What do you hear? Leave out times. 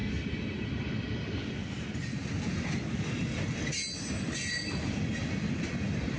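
KCSM freight train of loaded gondola cars rolling past, a steady rumble and clatter of wheels on the rails.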